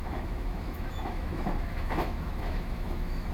Yangmei City, Taoyuan - In a local train
In a local train, on the train, Binaural recordings